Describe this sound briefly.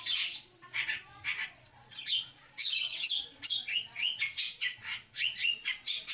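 Long-tailed shrike (cendet) singing: a fast, near-continuous stream of short high notes and quick trills, broken by brief pauses between phrases.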